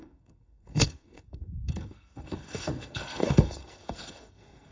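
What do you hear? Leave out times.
Hands unboxing a toy: cardboard box flaps scraping and sliding, and a clear plastic display case crinkling and tapping as it is pulled out. Sharp clicks and thunks come throughout, with longer stretches of rubbing and rustling.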